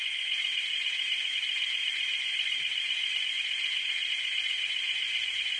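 Graham Farish N gauge Class 20 model locomotive's DCC sound decoder, with Howes sound, playing a recorded Class 20 diesel engine running, through the model's tiny speaker. It is a thin, steady drone with no deep bass.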